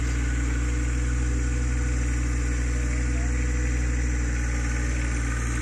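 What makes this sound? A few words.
tractor engine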